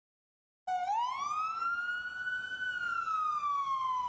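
Ambulance siren wailing, starting about a second in: one slow wail whose pitch climbs for about two seconds, then slowly falls.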